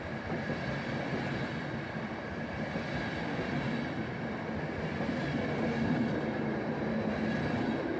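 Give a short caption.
Locomotive-hauled Intercity train approaching and running through the station.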